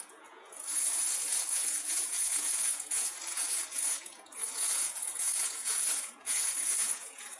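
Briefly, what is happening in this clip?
Clear plastic wrap crinkling and crackling as it is pulled off a plastic knife sharpener, in bursts with short pauses.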